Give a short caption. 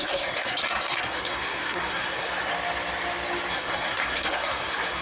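Thin plastic wrapper crinkling and crackling as it is peeled off a small piece of halwa by hand, in two spells.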